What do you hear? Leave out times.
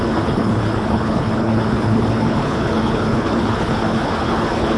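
DJI Phantom 2 quadcopter's motors and propellers droning steadily, heard close up from the camera it carries.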